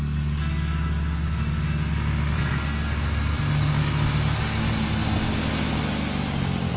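Motorcycle engine running steadily at low speed as the bike rides along.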